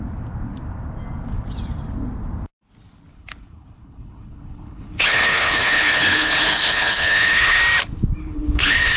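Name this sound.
cordless drill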